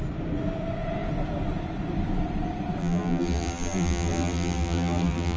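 Metro train running through a tunnel, heard from inside the car: a steady low rumble with a faint hum. About three seconds in it grows louder and hissier, and a thin high wheel squeal joins.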